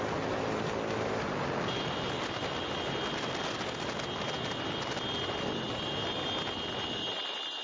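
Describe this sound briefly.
Motorcycle engine running hard on the move, its pitch climbing and falling again and again as it is revved through the gears, with wind rushing over the microphone.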